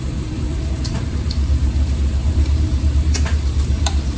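Beef-wrapped enoki mushroom rolls sizzling on a tabletop grill plate, over a steady low rumble. A few light clicks of chopsticks come through.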